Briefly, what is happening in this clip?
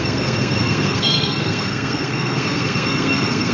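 Steady outdoor background noise.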